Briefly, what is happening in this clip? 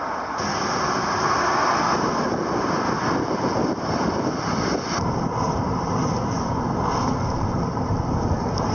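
City street traffic noise: a steady rush of cars driving past on a wide road.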